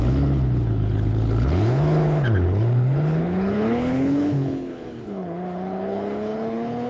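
Car engine revving loudly. It cuts in suddenly at a low steady note, swings up and down in pitch, climbs and drops, then rises slowly and steadily.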